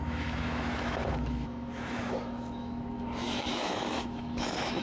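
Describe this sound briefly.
A person eating close to the microphone: several short, noisy mouth and utensil sounds over a steady background hum.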